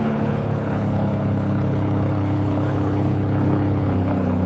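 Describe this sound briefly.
Heavy diesel truck engine pulling hard, heard from inside the cab.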